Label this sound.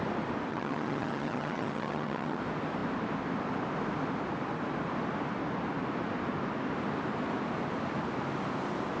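ambient noise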